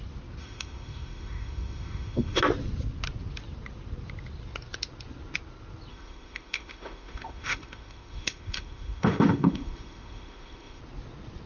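Small metallic clicks and ticks from working a piston's wrist-pin circlip into its groove with fingers and needle-nose pliers, with two louder sharp clinks, about two and a half seconds in and again near nine seconds.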